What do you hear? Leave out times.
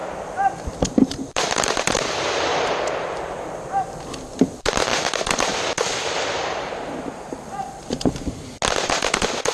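Rifle gunfire from an AR-style rifle.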